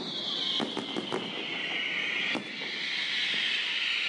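Fireworks whistling: two long shrill whistles, each falling in pitch, the second lasting about three seconds, with a few sharp bangs among them.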